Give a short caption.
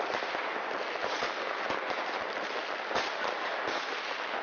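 New Year's Eve fireworks and firecrackers going off all across a town at once: a dense, unbroken crackle of many bangs, with a few whistles among them.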